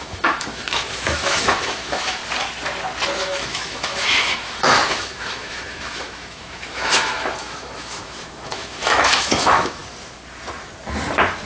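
Sheets of paper rustling and pages being turned and handled on a table, in short irregular bursts, with one sharp tap about four and a half seconds in.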